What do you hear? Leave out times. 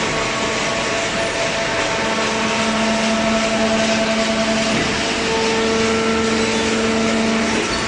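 Steady drone of a running horizontal hydraulic waste-paper baler line: the electric motor and hydraulic pump hum with several held tones over a rushing noise, swelling slightly now and then.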